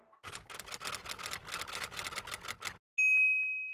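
Typewriter keys clacking in a quick, even run of about twenty strokes, roughly seven a second. Then a single loud bell ding that rings on and fades, like a typewriter's end-of-line bell.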